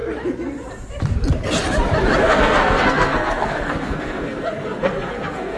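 Theatre audience laughing: the laughter swells about a second in and slowly dies down.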